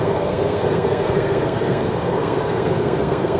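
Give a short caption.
Hot-air balloon's propane burner firing in one long, steady, loud roar.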